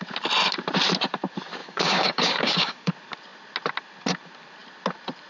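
Footsteps crunching through a thin layer of snow over dry fallen leaves: several uneven steps in the first three seconds, then only a few scattered light clicks and crackles.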